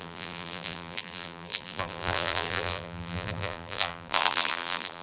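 Tent fabric rustling and shifting as the center pole is pulled out of a pyramid tent, with scattered clicks and knocks of the pole being handled. The loudest rustle comes about two-thirds of the way through.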